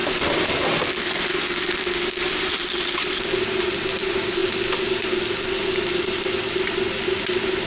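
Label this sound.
sizzling food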